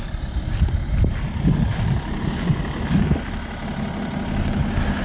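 The BMW X5 E70's diesel engine idling steadily, with a few short knocks scattered through it.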